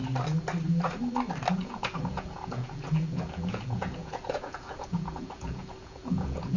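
Pembroke Welsh Corgi eating fast from a ceramic bowl: a quick, uneven run of crunching and clicks from its mouth and the bowl, over low rough sounds from its mouth and nose.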